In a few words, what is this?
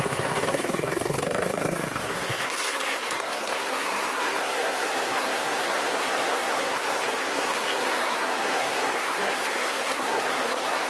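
dirt bike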